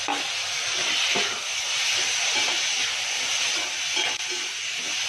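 Chopped tomato, onion and capsicum frying in oil in a steel kadhai, a steady sizzle, while a metal spatula stirs and scrapes the pan with a few sharp clinks against the steel.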